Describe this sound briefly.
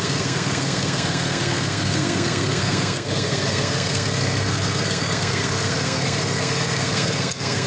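Steady drone of a small engine running.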